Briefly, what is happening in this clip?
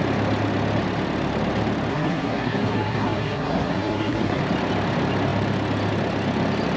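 1948 Ford 8N tractor's four-cylinder flathead engine running steadily, driving a PTO finish mower.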